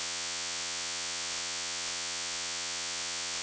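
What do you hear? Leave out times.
A pure 11,812 Hz sine-wave test tone: one steady, very high-pitched tone at constant level, used as a speaker test and speaker-cleaning tone.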